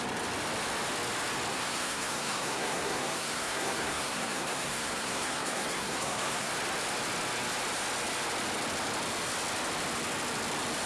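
Motorcycle engine revved hard and held at high revs through an open exhaust in a rev-bombing contest, so loud that the recording overloads into a steady, harsh noise.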